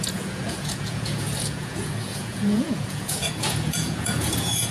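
A metal spoon and chopsticks clinking against a ceramic noodle bowl, with a cluster of short clinks about three to four and a half seconds in.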